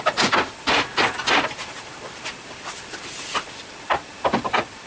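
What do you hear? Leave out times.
Stiff 10 mm compact-laminate panels being handled and fitted together: irregular knocks and clacks, many in quick clusters, as the panels are set down and slotted into place on the base plate.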